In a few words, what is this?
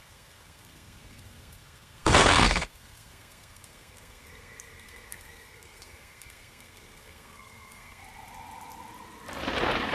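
thunderstorm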